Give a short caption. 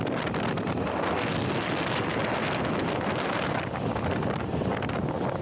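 Steady wind rush buffeting the microphone of a moving motorcycle, with the bike's running and road noise underneath.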